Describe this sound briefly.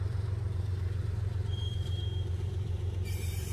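Loud, steady low engine rumble.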